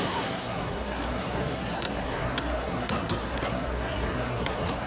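Wooden toy trains clicking and clacking as they are pushed along a wooden track and coupled by hand: several sharp, irregular clicks from about two seconds in, over a steady hall din.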